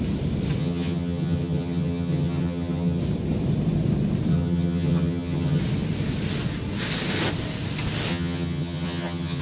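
Steady low rumbling noise, with a few brief rustles about six and a half to eight and a half seconds in.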